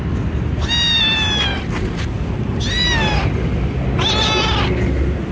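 A cat meowing three times, each a high call that rises and then falls, about a second or so apart, over a steady low background noise.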